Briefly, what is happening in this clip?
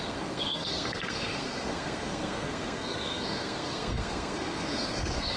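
Woodland birds singing.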